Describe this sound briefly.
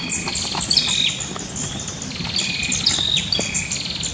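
Birds chirping in short repeated calls over a steady high-pitched insect drone, like crickets or cicadas.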